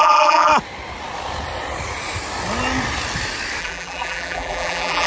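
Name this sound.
tone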